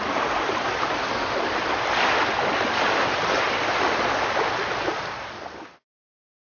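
Steady wash of open-ocean waves, with no distinct breaks or strokes, fading out about five to six seconds in.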